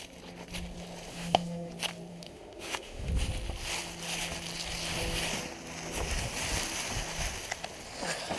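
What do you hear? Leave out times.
Footsteps crunching and rustling through dry fallen leaves and dead grass.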